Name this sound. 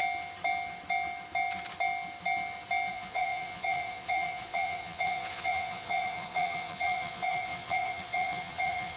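steam train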